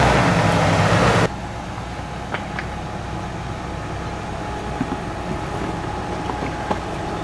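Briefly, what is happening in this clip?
Jeep Cherokee XJ crawling over a rocky trail: engine running at low speed with tyres grinding and knocking over rocks.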